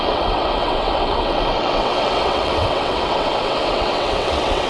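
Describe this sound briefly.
Electric air pump running steadily, inflating an air mattress: an even whir with a thin high whine.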